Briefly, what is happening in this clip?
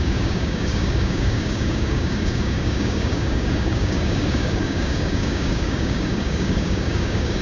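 Union Pacific ethanol unit train's tank cars rolling past: the steady, even rumble of steel wheels on rail.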